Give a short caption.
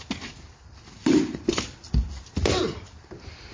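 A baseball bat smashing hollow carved pumpkins: a series of heavy wet chopping blows, about half a dozen, with pumpkin flesh splitting and chunks thudding down.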